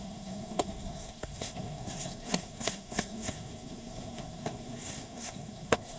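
Hands working bread and dough: a string of short brushing and patting sounds with a few sharp taps, the sharpest just before the end.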